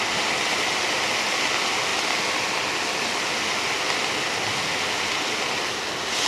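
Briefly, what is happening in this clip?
Julienned carrots and cod roe sizzling in a nonstick frying pan.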